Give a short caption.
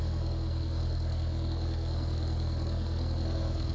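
Husky A-1C's piston engine and propeller running at a steady low taxi idle, a constant low drone.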